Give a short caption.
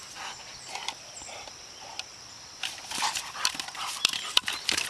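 A Labrador retriever mouthing and pushing a hard plastic Jolly Ball across grass.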